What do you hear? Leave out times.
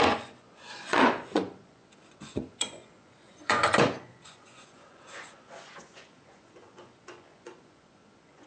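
Scattered knocks and clacks of tools and a sheet of plywood being handled on a table saw's top, with quiet gaps between them.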